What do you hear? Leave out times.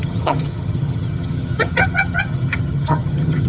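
A flock of backyard hens clucking repeatedly as they feed on pumpkin, short pitched calls coming one after another throughout. A few sharp taps stand out, and a steady low hum runs underneath.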